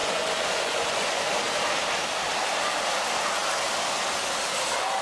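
Lionel three-rail model subway train running on its track: a steady whirring rush of motor and wheels on metal rail. A faint steady whine joins in about four and a half seconds in.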